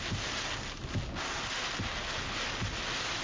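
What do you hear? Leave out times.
Hurricane-force wind driving heavy rain, a dense hiss that surges and eases in gusts, with wind buffeting the microphone in irregular low thumps.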